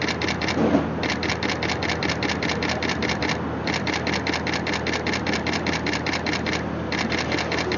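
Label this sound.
camera shutter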